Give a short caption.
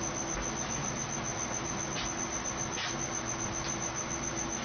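A steady, high-pitched, evenly pulsing trill over a faint low hum, with scattered faint clicks and knocks from things being moved off to the side.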